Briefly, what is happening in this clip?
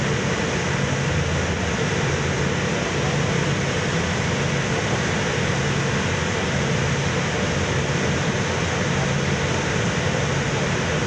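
Car ferry's diesel engines running steadily under way: a constant low drone with the rush of the churning propeller wake, unchanging throughout.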